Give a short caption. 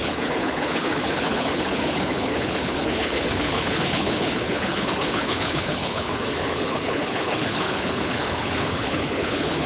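Freight cars of a mixed freight train rolling past, steady wheel-on-rail noise.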